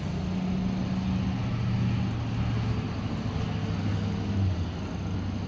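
Low, steady engine hum of a motor vehicle running nearby, easing off a little about four and a half seconds in.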